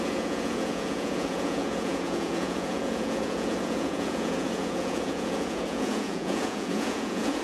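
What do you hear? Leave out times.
Honda 1960s Formula One V12 engine running at a steady idle.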